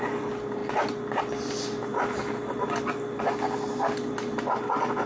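Plastic stylus scratching across the screen of a child's magnetic drawing board in short, irregular strokes, a few scrapes a second at times, over a faint steady hum.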